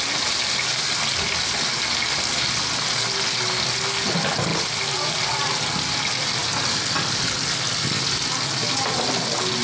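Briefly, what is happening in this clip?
Pomfret frying in hot oil in a pan: a steady sizzle with scattered small pops and crackles, easing a little over time.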